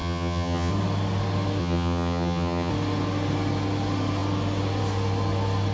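A steady low electrical hum, with fainter higher tones held over it, unchanging throughout.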